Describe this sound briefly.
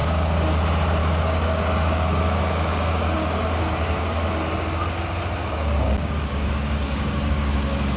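Bulldozer's heavy diesel engine running steadily, its pitch shifting and dipping briefly a few times as the load changes.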